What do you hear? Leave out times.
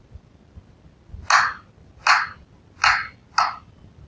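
Mallet striking the handle of a carving gouge as it cuts into a wooden relief panel.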